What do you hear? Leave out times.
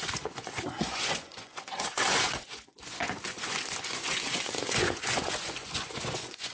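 A padded mailer being cut open and its contents unwrapped by hand. Packaging crinkles and rustles irregularly throughout, with several sharper tearing sounds.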